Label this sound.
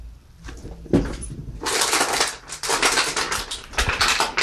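plastic bottle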